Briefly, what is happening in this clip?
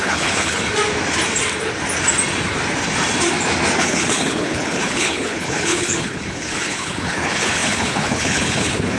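BNSF coal train's cars rolling past: a steady rumble of steel wheels on rail, with a regular clickety-clack as the wheels cross the rail joints.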